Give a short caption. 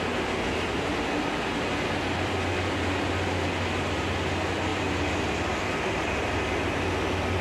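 Tea-processing machinery running steadily: rotating drums, conveyors and their electric motors, making a continuous mechanical rumble with a faint whine.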